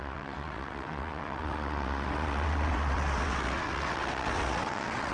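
A car passing by on the road, its tyre and engine noise swelling to a peak about halfway through and then fading away.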